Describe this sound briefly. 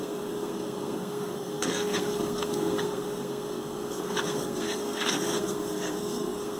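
A faint, steady electrical hum, with a few soft rustles and light clicks from a crochet hook and yarn being worked by hand.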